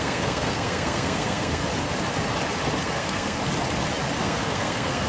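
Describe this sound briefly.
Steady rushing of churning, foaming seawater splashing against shoreline rocks.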